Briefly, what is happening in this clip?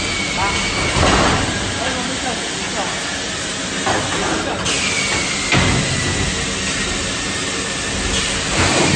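Machinery noise from a PVC ball moulding line: a hiss that cuts in and out, a few sharp knocks, and a high whine that slowly falls in pitch.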